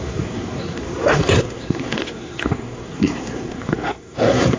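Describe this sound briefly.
Close-miked eating sounds of soft, syrupy Indian sweets: wet chewing and mouth smacks, with a metal spoon clicking and scraping against the plate and bowl.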